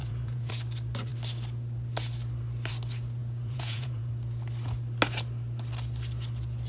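Pokémon trading cards being slid and flicked one by one off a stack in the hands: light, irregular card clicks and swishes, one a little sharper past halfway, over a steady low hum.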